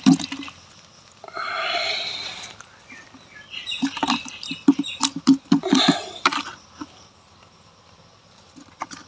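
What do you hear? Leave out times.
Rapid knocking and scraping against a black plastic tub, in bursts of quick strokes.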